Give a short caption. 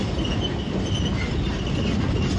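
Freight train wagons rolling past on the rails.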